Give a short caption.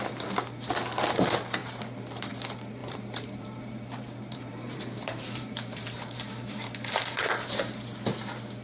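Plastic bag and newspaper crinkling and rustling as hands press hyacinth bulbs into a pot of soil, in irregular handling noises with a few louder bursts. A faint steady hum lies underneath.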